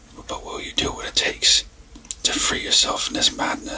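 A man whispering in two phrases, with a short pause between them about two seconds in.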